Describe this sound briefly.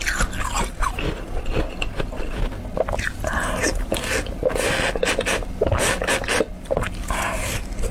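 Close-miked crunching of a thin sheet of ice being bitten and chewed: a dense run of sharp, brittle crackles and clicks that goes on without a break.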